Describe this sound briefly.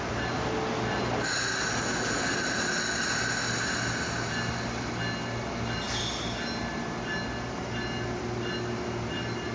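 Amtrak Amfleet passenger coaches rolling slowly along the track over a steady low hum.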